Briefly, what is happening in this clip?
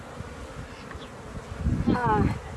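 Honey bees buzzing around an open hive while frames are handled, a steady hum with low irregular thumps.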